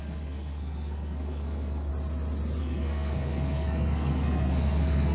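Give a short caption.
Steady low drone of aircraft or ground-support engines on an airport apron, with a faint steady whine, growing gradually louder.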